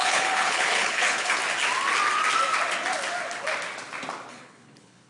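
Audience applauding, with a few voices calling out over the clapping; the applause dies away about four and a half seconds in.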